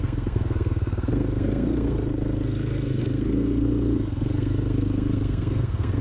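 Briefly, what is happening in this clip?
KTM 350 XC-F dirt bike's single-cylinder four-stroke engine running under load on a trail ride, the revs rising and falling with the throttle.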